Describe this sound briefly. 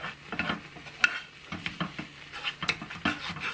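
A wooden spatula stirring and scraping thick oatmeal porridge as it bubbles in a small pan on a gas stove.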